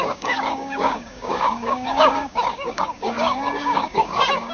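A group of chimpanzees calling: many short overlapping calls rising and falling in pitch, with a few longer low held calls among them.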